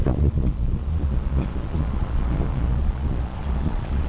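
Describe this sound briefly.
City street ambience: road traffic passing along a busy road, with wind buffeting the microphone.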